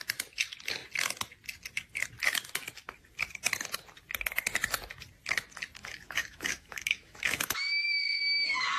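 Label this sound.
chewing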